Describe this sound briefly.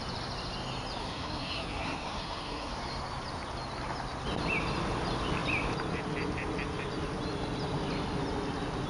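Early-morning outdoor ambience: small birds chirping and calling over a steady background hiss.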